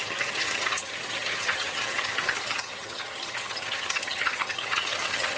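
Kakiage vegetable fritter deep-frying in hot oil in a pot: a steady sizzle with many rapid crackling pops.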